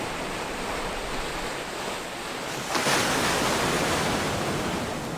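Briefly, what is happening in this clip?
Sea waves breaking and washing against a rocky shore.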